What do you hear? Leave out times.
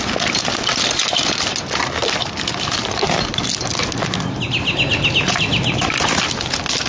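Tree climber's gear while ascending a pine trunk on climbing spurs: carabiners and metal hardware jangling, with irregular knocks and scrapes of spurs and boots against the bark.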